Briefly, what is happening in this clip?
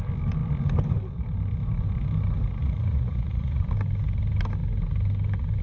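Steady low wind rumble and road noise on a camera mounted on a moving bicycle, muffled and dull in the highs.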